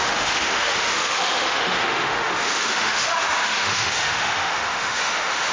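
Ice hockey play in an indoor rink: echoing knocks and bangs of sticks, puck and players against the boards over a steady wash of skating and crowd noise.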